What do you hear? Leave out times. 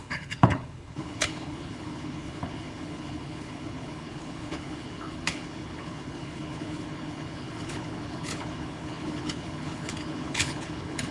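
Chef's knife cutting broccolini and broccoli on a bamboo cutting board.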